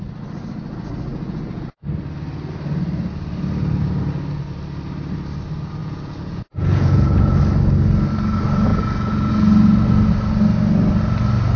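Small outboard motor on an inflatable dinghy running steadily underway. The sound cuts out briefly twice, and after the second break it runs louder.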